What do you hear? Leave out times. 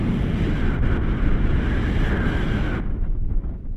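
Wind buffeting an action camera's microphone in paraglider flight: a steady low rumble.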